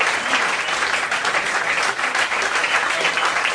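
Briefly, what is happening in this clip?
Audience applauding and cheering.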